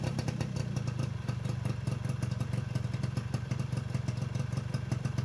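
Yamaha F1ZR's two-stroke single-cylinder engine idling steadily, blowing exhaust smoke, running on a freshly fitted DSK Neomax aftermarket CDI.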